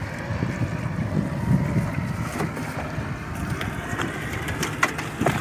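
Wind rumbling on the microphone on a small open boat at sea, with water sloshing. In the last couple of seconds come several sharp splashes and knocks as a handline is hauled in hand over hand to the boat's side.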